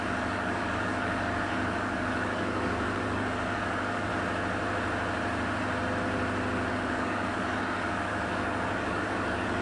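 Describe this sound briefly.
Marine diesel machinery running steadily: a loud, unbroken drone with a deep hum and several constant tones above it.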